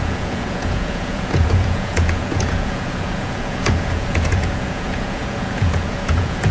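Computer keyboard typing: scattered keystroke clicks at an irregular pace as a short name is entered.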